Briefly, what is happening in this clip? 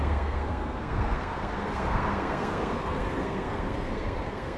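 City traffic and wind noise on the microphone of a moving bicycle.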